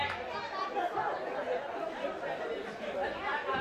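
Indistinct chatter: several voices talking over one another, with no clear words.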